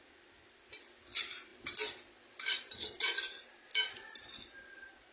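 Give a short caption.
Metal spoon and fork scraping and clinking against a plate while food is cut and scooped.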